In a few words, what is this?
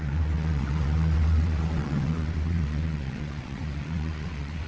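engine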